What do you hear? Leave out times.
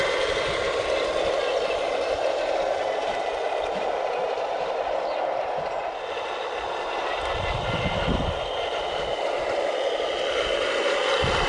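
Radio-controlled Scania truck model driving.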